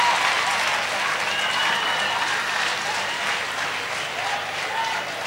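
Congregation applauding, the applause slowly dying away, with faint voices underneath.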